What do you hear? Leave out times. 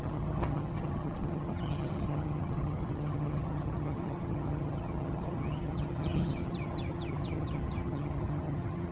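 Steady low outdoor drone with a faint constant hum, like distant traffic.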